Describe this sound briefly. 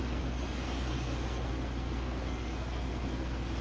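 Steady low drone of the engine-driven pumps of a sand-unloading dredger running continuously, with water from a jet hose hissing into wet sand.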